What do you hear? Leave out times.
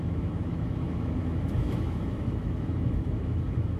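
Steady low rumble of a car driving at road speed, heard from inside the cabin.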